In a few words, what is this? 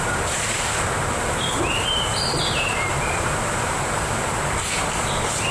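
bird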